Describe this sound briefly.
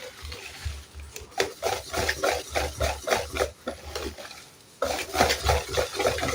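Wire whisk beating flour into a thick batter in a bowl: faint, quick rhythmic strokes, coming in runs with short pauses.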